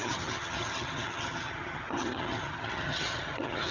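Chalk scratching on a blackboard as a word is written, followed by a few short sharp clicks and a soft low thump.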